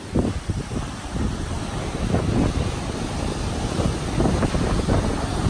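Strong tropical-storm wind buffeting the microphone in irregular gusts over heavy surf breaking and washing up the beach.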